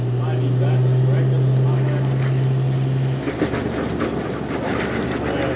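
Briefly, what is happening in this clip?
Jeep Cherokee XJ engine pulling at low revs as it crawls up a rock ledge, the note rising and falling with the throttle.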